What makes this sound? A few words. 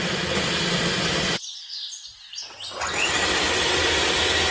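hand mixer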